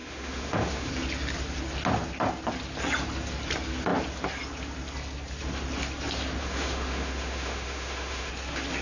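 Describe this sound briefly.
Tap water running steadily onto a plastic cutting board while a sea bass is being cleaned.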